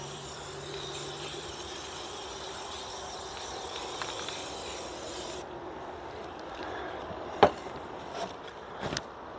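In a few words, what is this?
spray can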